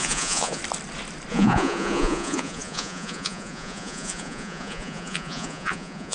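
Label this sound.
fish splashing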